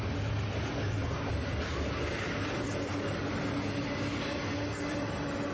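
Double-stack container freight cars rolling past: a steady, loud rumble of steel wheels on the rails, with a low hum underneath.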